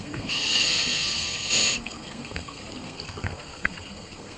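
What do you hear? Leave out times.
Scuba diver breathing through a regulator underwater, faint and muffled.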